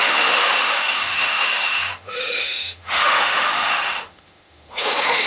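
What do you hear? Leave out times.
Noodle slurping: spicy Korean instant ramen drawn in through the lips in three long slurps.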